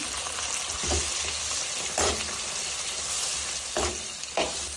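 Cooked toor dal and sambar masala being stirred into a hot oil tempering in a kadhai, with a steady sizzle and about four knocks of the spoon against the pan.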